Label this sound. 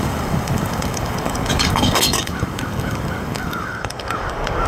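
campfire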